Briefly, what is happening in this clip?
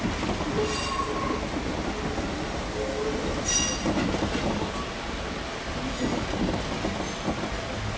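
Electric train running on rails.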